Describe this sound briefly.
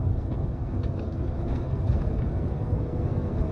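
Motorhome being driven, heard from inside the cab: a steady engine and road rumble.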